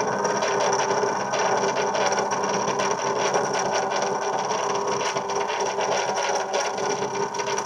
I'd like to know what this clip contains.
Sound effects > Objects / House appliances
A broken fan heater, On, working and Off. I was using DJI Mic 2 for this recording.